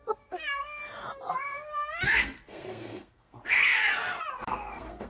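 Domestic cat yowling: a few short cries, then a long wavering cry about half a second in, and a louder, harsher cry about three and a half seconds in.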